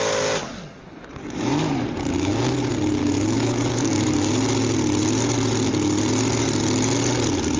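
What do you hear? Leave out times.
Blown alcohol 484 Keith Black Hemi with a 14-71 Littlefield supercharger idling unevenly.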